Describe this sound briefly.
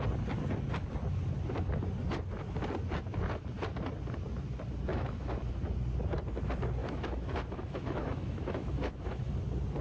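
A motor boat under way.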